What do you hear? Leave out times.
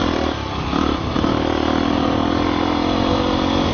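Honda XR 250 Tornado's single-cylinder four-stroke engine running steadily under way.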